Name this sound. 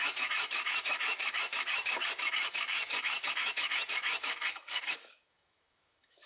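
bow saw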